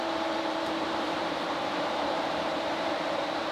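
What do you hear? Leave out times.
A steady machine drone, an even whir with a constant low hum through it that never changes, and a couple of faint ticks.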